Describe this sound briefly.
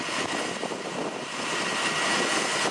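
Steady mechanical drone of an idling shuttle bus and its powered wheelchair lift, with a faint steady high whine running through it.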